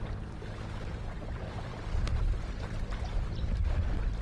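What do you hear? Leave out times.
Shoreline ambience: a steady wash of water at the edge of the sand.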